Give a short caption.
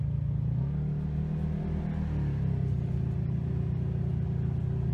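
Engine of the off-road vehicle carrying the camera running steadily at low speed, heard from inside the vehicle as a loud, even drone.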